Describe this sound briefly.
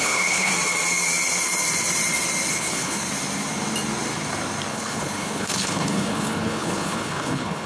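A road vehicle passing by.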